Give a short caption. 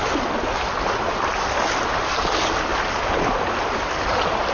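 Swift floodwater rushing in a steady wash, with a few faint splashes.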